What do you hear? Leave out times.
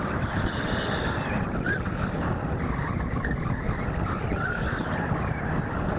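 Electric brushless outrunner motor and propeller of an FPV flying wing in flight, heard from the onboard camera.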